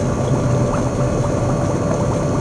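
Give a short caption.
Small gear pump circulating water into a stainless steel bowl: a steady bubbling, splashing stream, the pump pushing liquid and air alternately.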